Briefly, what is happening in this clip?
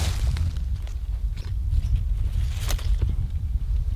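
A steady low rumble of wind on the microphone.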